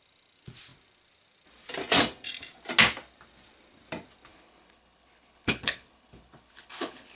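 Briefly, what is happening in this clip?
Metal clanks and knocks as a pressure pot's lid and wing-nut clamps are undone and the lid is lifted off. There is a string of sharp hits.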